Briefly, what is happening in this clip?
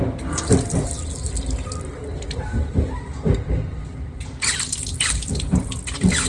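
Water running steadily from a tap into a washbasin aboard a JR 681-series train.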